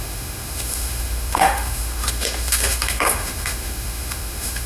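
Plastic Play-Doh tub and modelling tools being handled and set down on a tabletop: a handful of light knocks and clicks, the loudest about one and a half seconds in, over a steady low hum.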